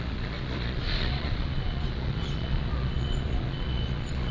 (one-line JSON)
{"title": "Fuxing Rd., Jinhu Township - small Town", "date": "2014-11-03 15:51:00", "description": "Town, Shopping Street, In front of convenience stores, Traffic Sound", "latitude": "24.44", "longitude": "118.42", "altitude": "27", "timezone": "Asia/Taipei"}